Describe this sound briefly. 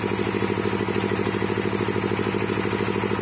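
The engine of a hydraulic auger drilling rig running steadily while the rig bores a soil borehole for geotechnical investigation.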